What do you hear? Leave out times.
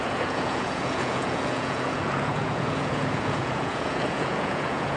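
Steady wash of waves and wind over the water.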